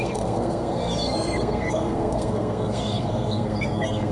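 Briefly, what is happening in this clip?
Small birds chirping and calling repeatedly in short, quick notes, over a steady low hum.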